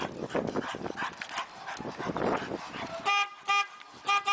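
A pit bull-type dog breathing hard and noisily as it strains to pull a car on a rope. About three seconds in, a car horn honks three times, the last honk the longest.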